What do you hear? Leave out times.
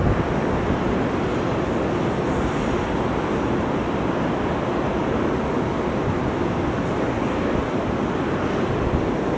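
Steady, distant rushing roar of a Boeing 737-700's CFM56 jet engines at low taxi power as the airliner turns onto the runway, with a few faint swells of higher engine whine.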